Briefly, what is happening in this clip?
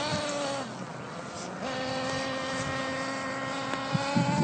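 Small two-stroke engine of a gas-powered RC car running, its high-pitched buzz rising and falling as the car speeds up and slows.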